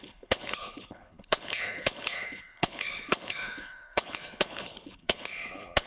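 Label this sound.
handgun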